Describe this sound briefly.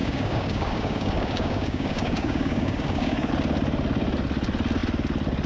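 Husqvarna 450 dirt bike's four-stroke single-cylinder engine running steadily as it is ridden along a rocky trail.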